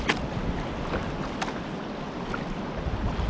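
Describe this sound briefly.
Wind buffeting the microphone on a fishing kayak at sea, with scattered small splashes and clicks around the boat.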